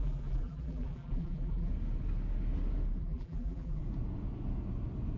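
Lorry driving along, heard from inside the cab: a steady low rumble of engine and tyre noise.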